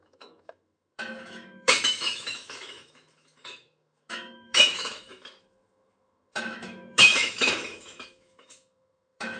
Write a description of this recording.
parking place in front of supermarket. stafsäter recordings. recorded july, 2008.